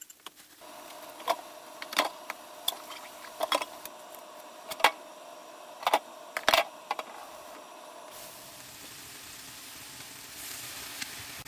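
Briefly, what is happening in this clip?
Chicken breast pieces sizzling in a frying pan, with many sharp clicks of chopsticks against the pan as the pieces are turned.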